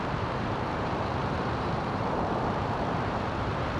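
CGS Hawk ultralight aircraft's engine and propeller with wind rushing past the microphone: a steady, even drone that does not change.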